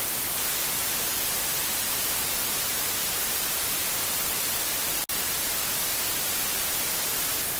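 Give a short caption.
Loud, steady TV static hiss, brightest in the treble, with two very brief dips in level.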